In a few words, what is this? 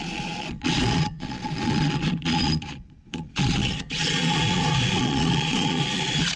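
drill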